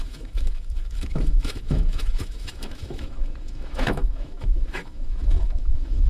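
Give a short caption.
Irregular knocks and clicks in a small fishing boat.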